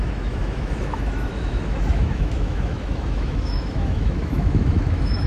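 City street ambience: a steady low rumble of traffic, with faint voices of passers-by.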